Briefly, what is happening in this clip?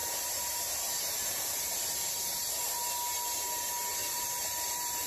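Loaded coal cars rolling past on a curve, their steel wheels squealing and hissing continuously as they rub against the rail, with one steady squeal tone running through the noise.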